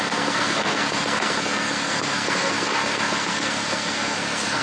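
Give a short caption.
Engine of a heavy machine idling with a steady low hum, under scattered light knocks and clicks.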